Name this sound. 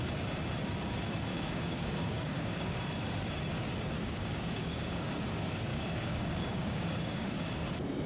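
aircraft engine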